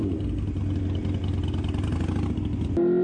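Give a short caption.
Honda CBR650R's inline-four engine pulling away from a standstill and accelerating hard through the gears.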